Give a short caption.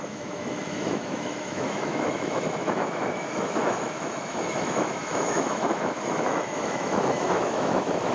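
Boeing 767 twin jet engines at low taxi power as the airliner rolls past, a steady high whine over broad engine noise.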